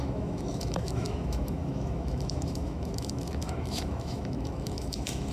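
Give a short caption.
Clear plastic wrapping crinkling and rustling as cotton-stuffed squishies are handled.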